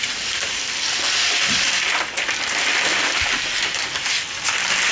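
Hollywood Wyoming bentonite clay cat litter pouring from its bag into a litter basin: a dense granular hiss that swells and thins as the stream changes.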